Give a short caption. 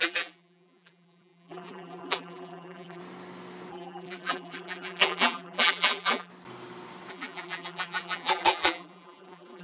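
Cordless drill driving screws through pine planking onto a boat frame, in several short bursts, each a fast run of clicks that grows louder as the screw goes in, over a steady low hum.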